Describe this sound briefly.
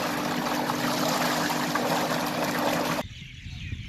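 An engine running steadily with a low, even hum.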